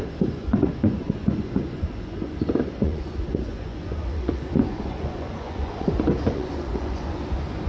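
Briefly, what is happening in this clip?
Distant fireworks going off: a long run of irregular dull pops and booms.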